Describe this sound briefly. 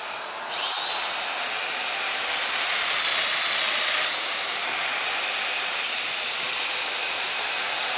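Festool Domino DF 500 jointer routing dowel mortises into a panel edge, together with the dust extractor that draws through its hose. The motor's high whine comes and goes several times between cuts.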